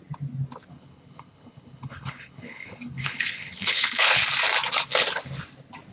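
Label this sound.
card pack wrapper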